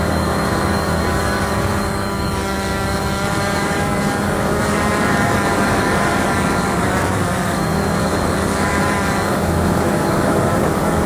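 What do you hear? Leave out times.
Cheerson CX-20 quadcopter's four brushless motors and propellers whining in flight, close to the onboard camera's microphone. The whine holds several pitches that drift up and down.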